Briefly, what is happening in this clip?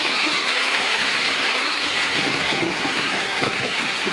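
Ride-on miniature live-steam locomotive running along the track: a steady loud hiss and rumble of steam and wheels on the rails.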